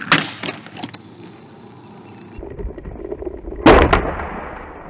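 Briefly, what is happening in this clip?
A Holmes Breeze Blaster plastic table fan being destroyed: a string of sharp cracks, about seven spread over the stretch.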